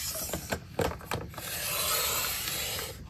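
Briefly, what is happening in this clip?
Creative Memories paper trimmer cutting a thin strip of paper as its cutting head is pushed along the rail.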